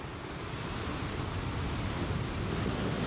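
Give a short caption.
Blizzard wind blowing hard, rumbling on the microphone.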